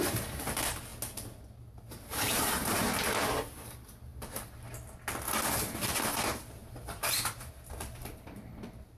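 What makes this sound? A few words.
kitten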